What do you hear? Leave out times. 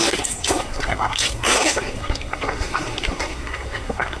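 Close-miked biting and wet chewing of chili-oil-soaked blood sausage: a dense, irregular run of mouth clicks and smacks.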